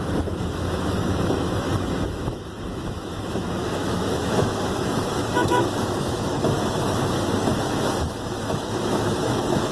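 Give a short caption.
Heavy rain falling on a moving car, heard from inside the cabin, with the steady hiss of tyres on the wet road and traffic around.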